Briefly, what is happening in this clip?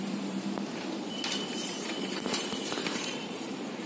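Indoor room noise with scattered clicks and crackles.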